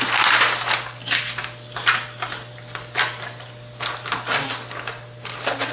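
Thin plastic laminating pouch being handled, giving irregular crinkling and rustling crackles as it is pulled from the stack and flexed. The crackles are loudest at the very start and come more sparsely after that.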